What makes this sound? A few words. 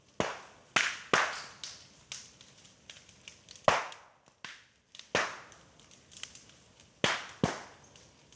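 burning bamboo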